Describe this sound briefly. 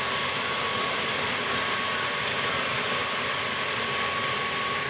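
Jet engine of a drag-racing funny car running steadily, a loud, even turbine rush with a high whine held over it.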